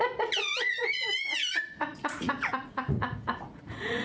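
A baby babbling in quick repeated syllables, then giving a long high-pitched squeal that wavers up and down for over a second, followed by more short babbling sounds.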